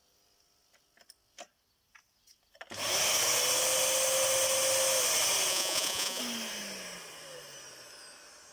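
A Kärcher SE-series spray-extraction vacuum cleaner's suction motor is switched on about three seconds in with a loud rush of air and a steady high whine. About two seconds later it is switched off, and the motor winds down with a whine that falls steadily in pitch and fades. A few faint clicks come before it starts.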